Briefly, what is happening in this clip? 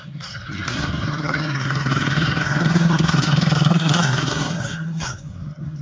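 Motorcycle engine passing close by.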